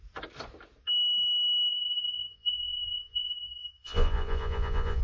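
Bobcat skid steer's warning beeper sounding as the ignition is switched on: one long high beep, then two shorter ones. About four seconds in, the diesel engine cranks, catches and runs steadily.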